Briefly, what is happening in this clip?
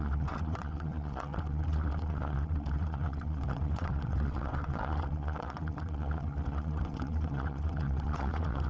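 Steady rush of wind buffeting a bicycle-mounted camera's microphone, mixed with the hum of road-bike tyres rolling on asphalt, heaviest in the low bass.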